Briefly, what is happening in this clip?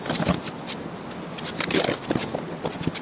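Snow shovel scraping and pushing through fresh snow, with crunching footsteps in the snow.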